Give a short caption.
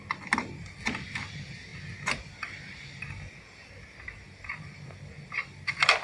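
Scattered sharp clicks and light rattles of plastic wire connectors and cable bundles being handled on a TV main board, with short flurries of quick clicks now and then.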